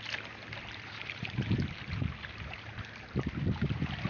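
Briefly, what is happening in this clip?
Seawater lapping and sloshing among the concrete tetrapod blocks of a breakwater, with a few low rumbles of wind on the microphone.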